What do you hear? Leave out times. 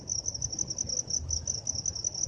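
Crickets chirping in one continuous, rapidly pulsing high trill, with a faint low rumble beneath.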